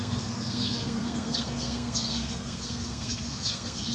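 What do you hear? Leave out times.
A dense chorus of Eurasian tree sparrows chirping, many short high chirps overlapping without pause, as the flock gathers to roost.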